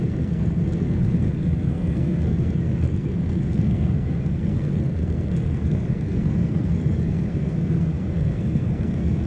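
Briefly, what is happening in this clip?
Steady cabin rumble of a Boeing 747-400 in flight: the engines and rushing air, heard from a window seat behind the wing, low and even throughout.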